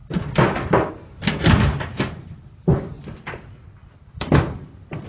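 Car body panels banging and crunching as an elephant bull batters the vehicle with its tusks and head: a string of loud, irregular metal bangs in bursts, each ringing briefly.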